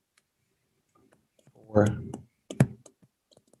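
A few sharp clicks of a stylus tapping on a tablet screen during handwriting, mostly in the second half, with one spoken word about two seconds in.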